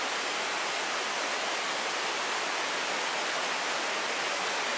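Heavy rain on the roof of a covered shopping arcade: a steady roar with no break.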